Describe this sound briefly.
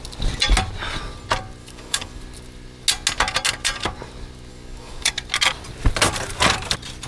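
Scattered metallic clinks and clanks as the steel track sections, bunks and bolts of a Norwood portable sawmill are handled and fitted, a few of the knocks ringing briefly.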